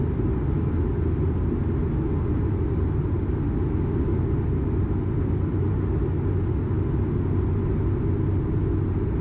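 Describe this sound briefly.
Steady in-cabin drone of an Airbus A220 in flight, from its Pratt & Whitney PW1500G geared turbofans and the airflow past the fuselage: a deep, even rumble with a faint steady high tone above it, during the descent through cloud.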